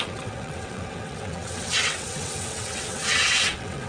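Food hissing in a hot pan on a gas stove: a hiss of about two seconds that swells twice, then cuts off sharply, with light clicks of a utensil at the start and end.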